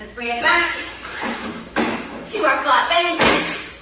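An adjustable step-platform workout bench being reset from incline to flat, its backrest giving two sharp knocks, the second and louder about three and a half seconds in. A voice carries on underneath.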